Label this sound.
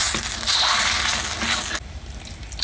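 wok sizzling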